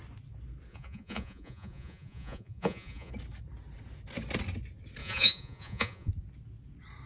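The metal wire door of a plastic pet carrier clicking and rattling as its latch is worked and the door is swung open: a handful of scattered quiet clicks, with one sharp metallic clank, the loudest sound, about five and a half seconds in.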